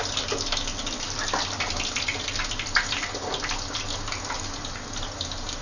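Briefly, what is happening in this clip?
Battered chicken pieces deep-frying in hot oil in an iron kadai.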